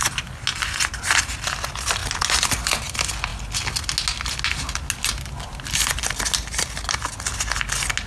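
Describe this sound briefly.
Thin origami paper crinkling as it is folded, tucked and collapsed by hand, a soft stream of small irregular crackles.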